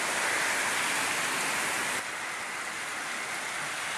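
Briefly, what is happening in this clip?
Hail and heavy rain pelting an asphalt street: a dense, steady hiss of countless small impacts.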